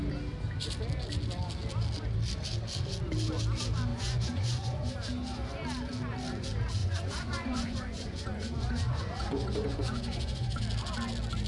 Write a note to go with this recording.
Trying out thumb pianos taken from a bag